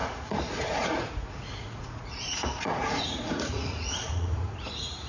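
Kitchen knife cutting through a red capsicum (bell pepper) on a wooden chopping board: about four sharp knocks of the blade meeting the board, with softer slicing and scraping sounds between them.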